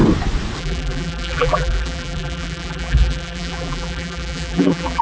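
Hands sloshing and splashing in shallow muddy water while feeling for fish, in a few short irregular bursts, the sharpest splash about four and a half seconds in.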